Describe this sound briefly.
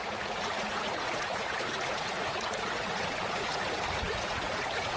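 Shallow stream rushing and splashing over stones, a loud, even rush.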